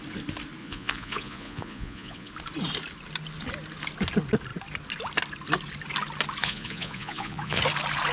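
Canal water trickling and pouring off a bicycle just hauled up on a fishing magnet, with scattered drips and small clinks; the pouring gets heavier near the end.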